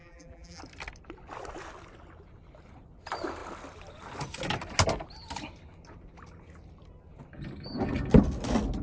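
Water sloshing and knocking against a kayak hull while a hooked fish is fought on a bent spinning rod. It comes in two louder bursts, about three and a half seconds in and again about seven and a half seconds in.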